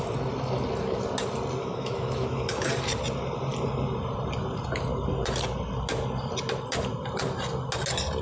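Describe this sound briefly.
Metal spoon and fork clinking and scraping on a ceramic plate while eating.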